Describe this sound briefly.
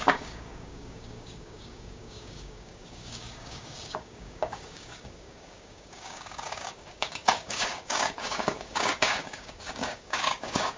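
Paper rustling and rubbing as sheets are handled and paper templates are laid and pressed down onto a thin wooden board, in scattered spells with a few light taps.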